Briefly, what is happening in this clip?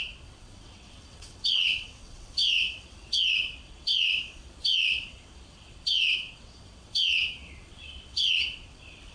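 Carolina wrens trilling.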